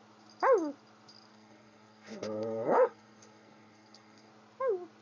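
Black Maltese puppy at play with a red plastic bone toy in her mouth: a few short, high squeaks that each slide down in pitch, and one longer squeal about halfway through that rises in pitch, then breaks off.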